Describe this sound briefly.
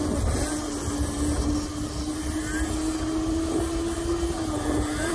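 Electric pit bike under way.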